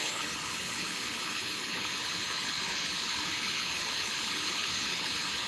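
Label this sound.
aircraft engine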